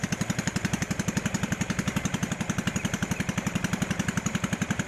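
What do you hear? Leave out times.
Small motorboat engine running steadily at speed, a rapid even pulsing.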